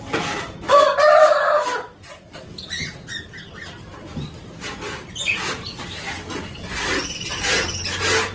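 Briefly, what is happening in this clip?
Aviary of small finches and Java sparrows fluttering and calling.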